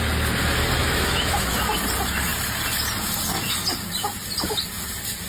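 African wild dogs twittering: many short, high, bird-like chirps, scattered and quick, the excited calls of a pack on a hunt. Under them runs a low steady hum that fades after about two seconds.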